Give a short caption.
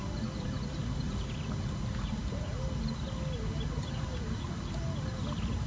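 Steady low wind rumble on the microphone, with a faint wavering tune stepping up and down in pitch in the background and scattered faint high chirps.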